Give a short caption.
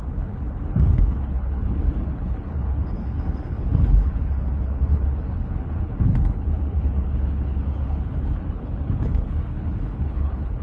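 Road and engine noise inside a car's cabin while driving at highway speed: a steady low rumble with a few short thumps.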